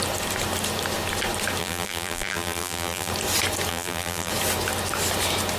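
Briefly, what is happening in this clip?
Cat licking and eating a lickable paste treat from a small ceramic dish: a quiet, irregular run of small wet smacking clicks.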